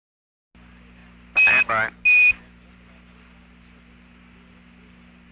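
Apollo mission air-to-ground radio link: two short high beeps, the Quindar tones that mark a transmission, bracket a clipped word about one and a half seconds in. A steady radio hiss and hum runs under them.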